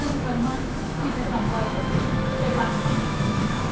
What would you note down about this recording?
Burger shop where they also sell nachos, hot dogs, milkshakes, and stuff like that. You can hear them preparing milkshakes, customers chatting at a nearby table, the cutting of plastic bags to pack the food to go, and the televisions on. I made this recording on june 11th, 2022, at 9:58 p.m. I used a Tascam DR-05X with its built-in microphones. Original Recording: Type: Stereo, Negocio de hamburguesas donde también venden nachos, perros calientes, malteadas y cosas de esas. Se alcanza a escuchar que están preparando malteadas, clientes platicando en una mesa cercana, el corte de bolsas de plástico para empacar la comida para llevar y las televisiones prendidas. Esta grabación la hice el 11 de junio 2022 a las 21:58 horas. Usé un Tascam DR-05X con sus micrófonos incorporados.